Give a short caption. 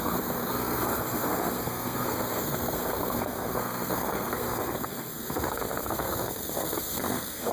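Boat under way on choppy water: wind buffets the microphone over a steady rush of wind and water, with a faint motor hum underneath.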